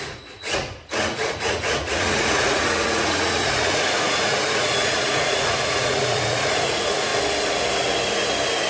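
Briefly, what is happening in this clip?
Cordless drill turning a bi-metal hole saw into the edge of a hollow-core wooden door, cutting the latch bore. A few short trigger pulls.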